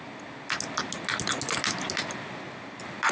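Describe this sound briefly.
Computer keyboard being typed on: irregular runs of keystroke clicks with pauses between them.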